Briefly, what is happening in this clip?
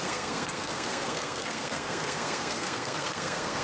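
Heavy rain mixed with hail falling on pavement and gravel during a thunderstorm: a steady, dense hiss dotted with many small ticks of stones striking the ground.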